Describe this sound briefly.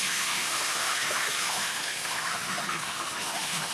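Dried herbs and spices being ground in a stone mortar and pestle.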